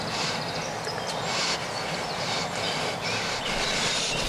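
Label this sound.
forest ambience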